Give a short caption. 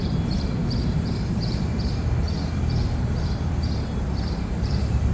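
A motor or engine running steadily with a low hum.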